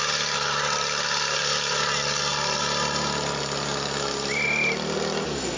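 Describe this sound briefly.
Portable fire pump engine running at a steady fast idle.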